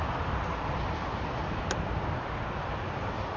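Boeing 737 jet engines running steadily at taxi power, a continuous rush, with wind buffeting the microphone. A single short click about one and a half seconds in.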